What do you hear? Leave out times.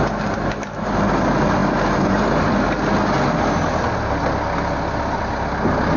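Engine of a red crawler logging tractor running steadily as the tractor works among felled logs.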